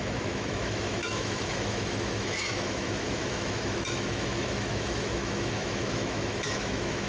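Metal spatula stirring and tossing flat rice noodles, bean sprouts and greens in a stainless steel pan, clinking sharply against the pan four times over a steady hiss from the frying.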